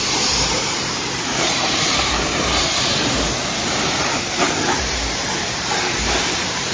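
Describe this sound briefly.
Self-serve car-wash high-pressure wand spraying water against a pickup truck's body and tyres.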